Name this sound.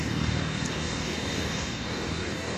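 vehicle engine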